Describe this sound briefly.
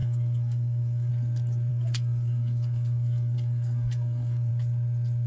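A loud, steady low hum throughout, with faint clicks of eating utensils against a bowl and a few short eating noises.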